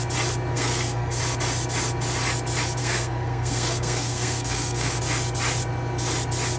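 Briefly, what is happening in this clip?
Hand-held paint sprayer hissing as it sprays clear coat, in short bursts with many brief breaks, over a steady low hum.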